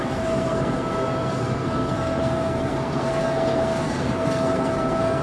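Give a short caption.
Steady machine hum holding one constant tone over a wash of background noise.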